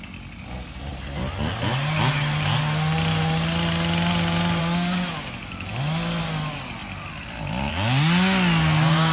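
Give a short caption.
Two-stroke chainsaw cutting cedar.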